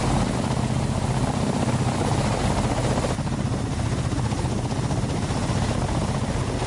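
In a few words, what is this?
helicopter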